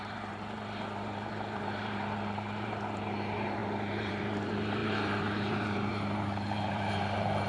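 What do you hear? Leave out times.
AgustaWestland AW139 twin-turbine helicopter lifting off and climbing, its rotors and turbines giving a steady low drone.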